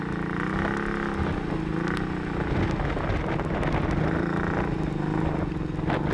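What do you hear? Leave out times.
ATV engine running hard and revving as the four-wheeler churns through deep mud, its pitch rising and falling again and again.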